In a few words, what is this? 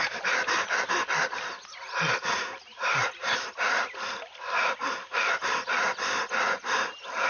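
breathing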